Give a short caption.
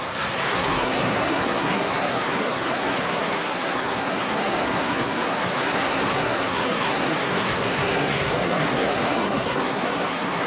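Sea surf breaking and washing on the shore.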